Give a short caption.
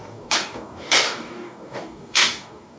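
Cat wand toy being swished back and forth: more than a dozen quick, irregular swishes.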